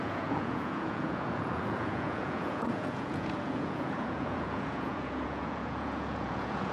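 Steady street and traffic noise, an even hiss-like rumble with no speech, and a single short click about two and a half seconds in.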